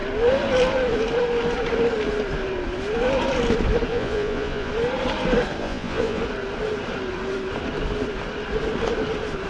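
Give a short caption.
Electric mountain bike's motor whining, its pitch wavering up and down with pedalling effort, over tyre rumble and wind on a dirt trail.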